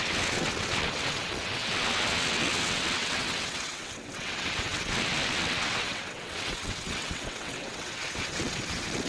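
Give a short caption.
Wind buffeting a helmet-mounted camera's microphone while riding, mixed with a snowboard scraping and hissing over the snow.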